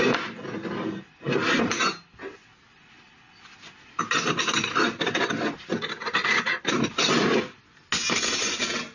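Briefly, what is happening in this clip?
Steel parts handled on a wooden workbench: metal clinking, with several longer stretches of scraping.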